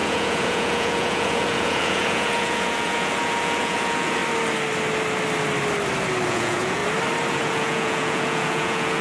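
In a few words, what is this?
diesel engine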